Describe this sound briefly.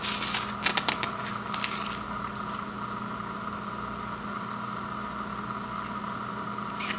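Pages of a paper CD booklet being turned by hand.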